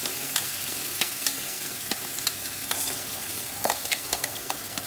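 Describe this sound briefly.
Spinach paste hitting hot mustard oil and spices in a kadhai with a loud sizzle.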